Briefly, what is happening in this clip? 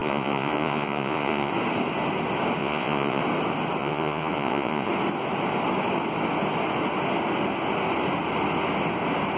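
Delhi Metro electric train pulling into the station.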